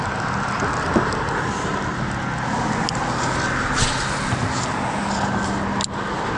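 Steady hum of road traffic crossing the highway bridge overhead, with a sharp click about six seconds in.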